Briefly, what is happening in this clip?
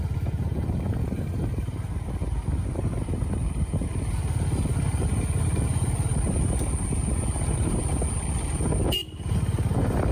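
Motorcycle engine running steadily while riding along, heard from the rider's seat.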